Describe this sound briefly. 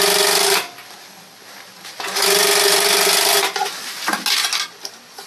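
Industrial lockstitch sewing machine stitching denim and pocket lining in short runs.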